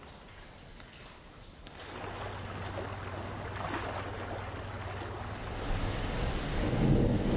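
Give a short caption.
Nature ambience recordings.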